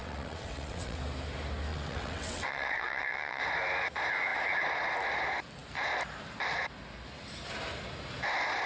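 Double-stack intermodal well cars rolling past, a steady rush of steel wheels on rail. A harsher grinding sound comes and goes in stretches of one to three seconds, with a low rumble in the first couple of seconds.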